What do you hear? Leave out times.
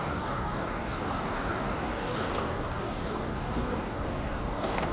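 City street traffic heard from a moving bicycle: cars and buses running past in a steady rumble, with a few sharp clicks along the way.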